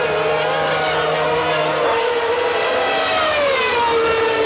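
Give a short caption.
Formula One cars' high-revving V8 engines, several at once.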